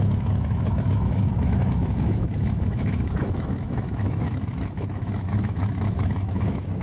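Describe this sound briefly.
Loud engine of a modified pulling truck running steadily at an even speed, with no revving.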